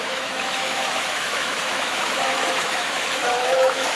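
Small waves washing steadily onto a sandy shore.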